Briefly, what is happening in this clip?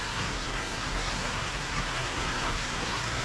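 Heavy hurricane rain falling steadily, an even, unbroken hiss of rain on grass, roofs and yard objects.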